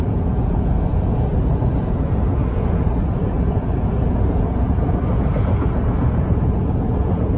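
Steady, loud travel noise of a moving vehicle heard from inside it: an even low rumble and rush of wheels and wind with no breaks.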